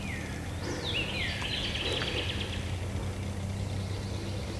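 Wild songbird calls: a couple of high falling whistled notes, then about a second in a quick run of descending chirps, over a steady low hum and outdoor hiss.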